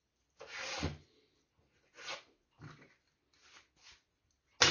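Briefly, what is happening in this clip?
Stanley No. 78 rabbet plane cutting a rabbet along a board edge, its spur engaged ahead of the iron: a few short separate strokes.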